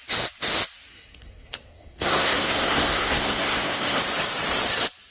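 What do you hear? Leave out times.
Compressed-air blow gun blowing out the pins of a wiring-harness connector: about seven short blasts.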